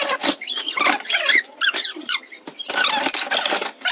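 Metal pots and a frying pan scraping and knocking against each other in a cardboard box as they are pulled out, with squeaks of metal rubbing on metal among the clinks.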